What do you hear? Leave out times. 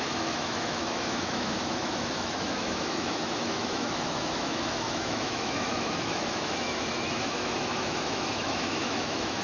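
Indoor fountain's tall central water jet and ring of smaller jets splashing steadily into the pool, a continuous even rush of falling water.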